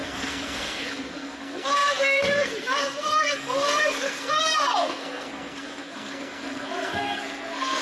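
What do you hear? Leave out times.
Ice hockey rink sound during play: skate blades scraping the ice and sharp clacks of sticks on the puck over a steady low hum.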